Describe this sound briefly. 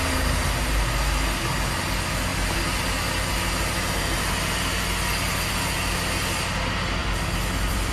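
Mercedes W204 C-Class engine idling steadily, heard as a low hum inside the cabin.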